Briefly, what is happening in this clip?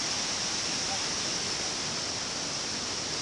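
Whitewater rushing down rocky waterfall cascades, heard up close: a loud, steady roar of falling water.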